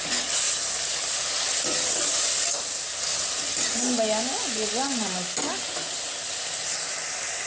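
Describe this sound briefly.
Jackfruit curry frying and sizzling steadily in a metal kadai while it is stirred, the spatula scraping and knocking the pan a few times.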